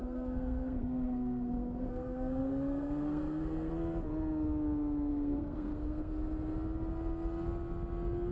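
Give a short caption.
BMW S1000RR inline-four with an Akrapovic exhaust, heard from onboard while riding at steady cruising speed. The engine note dips, rises and holds steady with the throttle, with a few brief jumps in pitch, over a low rush of wind.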